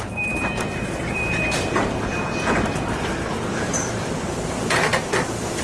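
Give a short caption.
Electric commuter train of the JR Nambu Line.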